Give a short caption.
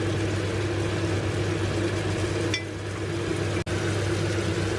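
Prawns sizzling in oil in a frying pan over a steady low hum, with a few light knocks.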